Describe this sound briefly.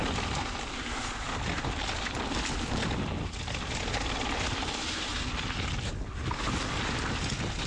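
Mountain bike ridden fast down a dirt and rock trail: wind buffeting the microphone over tyre roar and the rattle of the bike over bumps.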